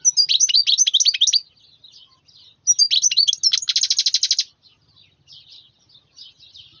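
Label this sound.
goldfinch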